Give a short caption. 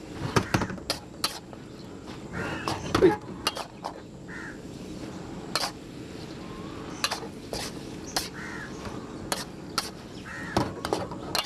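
Metal spatula knocking and scraping against a wok in quick irregular strokes as rice vermicelli is stir-fried, with short bird calls in the background.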